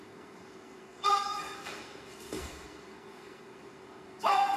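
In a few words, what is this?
kiai shout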